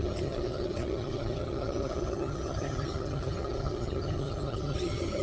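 Radio-controlled model excavator's electric motors whirring steadily as it swings and works its boom and arm.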